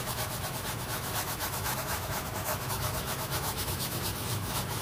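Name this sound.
paintbrush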